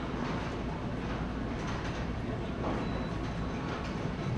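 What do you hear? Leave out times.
Bowling alley din: a steady rumble of bowling balls rolling down the lanes, with a few faint clatters and voices in the background.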